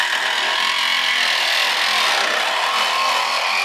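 Ingersoll Rand 12-volt compact cordless reciprocating saw cutting through a double layer of car body sheet metal, running steadily under load.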